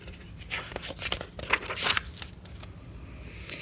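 A page of a picture book being turned by hand: a few quick paper rustles and swishes in the first half, with a short rustle near the end.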